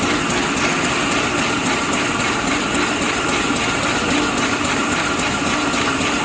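SL-SBZB450D chocolate candy wrapping machine running at a steady pace: a continuous mechanical whirr with fast, light ticking from its wrapping mechanism.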